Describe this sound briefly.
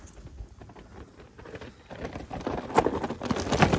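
Mountain bike rolling over a rocky gravel trail.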